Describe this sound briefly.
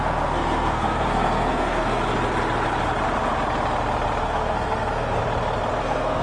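Kenworth T600 semi truck's Cummins N14 14-litre inline-six diesel idling steadily.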